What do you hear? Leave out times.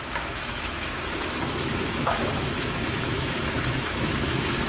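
Slices of ham sizzling steadily in oil in a nonstick frying pan. A few light clicks and taps come through as the slices are turned with cooking chopsticks.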